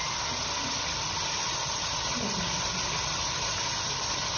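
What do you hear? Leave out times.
Meat and carrots sizzling in a hot pot as fish sauce is poured in from a bottle.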